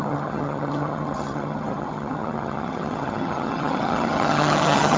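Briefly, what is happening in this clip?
Vintage double-deck electric tram running on street track.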